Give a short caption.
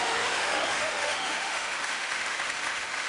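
Studio audience applauding.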